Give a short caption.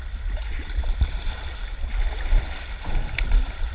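Shallow river water rippling and gurgling around a moving kayak, with a few small splashes and a steady low rumble underneath.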